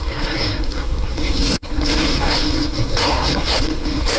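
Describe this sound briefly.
Close-miked eating sounds: chewing stir-fried fire chicken (Buldak-style) noodles, a run of wet clicks and smacks, over a low steady hum.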